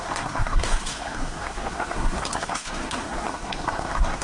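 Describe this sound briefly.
Bread-dough gulab jamun balls deep-frying in hot oil in a small steel pot: steady bubbling and crackling of the oil. Now and then a metal slotted spoon clinks against the pot as the balls are turned.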